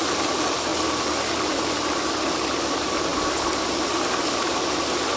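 Steady background hiss with a constant low hum underneath, no distinct events.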